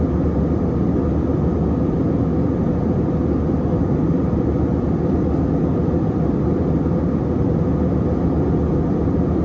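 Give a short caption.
Cabin noise inside an Airbus A321-200 with CFM56 engines: a steady, low drone of engines and airflow that holds an even level throughout, with a faint steady hum underneath.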